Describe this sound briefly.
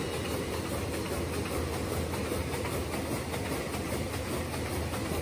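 Twin-lane paper hamburger-box making machine running at speed: a steady, dense mechanical clatter from its feeders, belts and rollers, with a low hum underneath.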